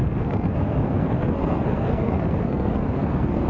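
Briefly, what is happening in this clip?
Dirt bike engine running steadily at road speed, with wind rushing over the helmet-mounted microphone.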